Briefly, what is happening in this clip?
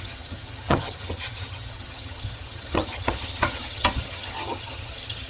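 Smoked bacon sizzling in oil in a stainless steel frying pan, a steady hiss, crossed by irregular short taps of a kitchen knife cutting through bacon onto a wooden chopping board.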